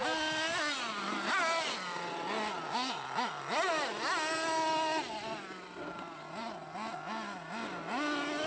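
Radio-controlled model monster trucks' small engines revving up and down with the throttle, the pitch rising and falling many times over and dropping lower and quieter for a few seconds past the middle.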